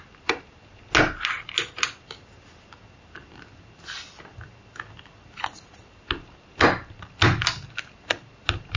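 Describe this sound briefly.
Small magnetic steel balls clicking and snapping together and rasping against each other as they are handled, in irregular clusters of sharp clicks with short pauses between.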